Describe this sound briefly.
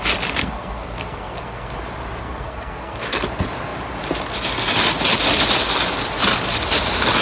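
Packaging rustling and crinkling as items are dug out of a cardboard box.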